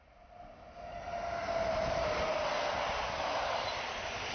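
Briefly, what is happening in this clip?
Electric locomotive and its passenger coaches passing close by at speed.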